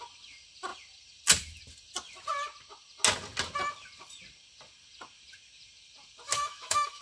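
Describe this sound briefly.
Chickens clucking on and off.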